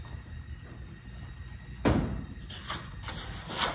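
A picture-book page being turned: one short paper rustle about two seconds in, then a few faint handling clicks near the end, in an otherwise quiet room.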